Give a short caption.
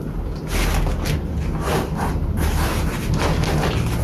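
Plastic bag around a speaker cabinet crinkling and rustling in short, irregular rustles as the cabinet is handled and a foam packing piece is lifted off its top.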